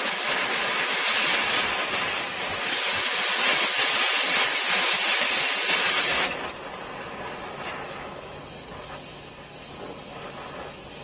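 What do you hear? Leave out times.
MagneGas2 fuel-gas torch flame hissing steadily as it plays on a piece of tungsten.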